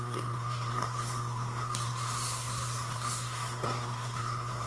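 Paper inner sleeve rustling and scraping as a vinyl record is slid out of it, with a few light handling taps and a brief louder rustle about halfway through, all over a steady low hum.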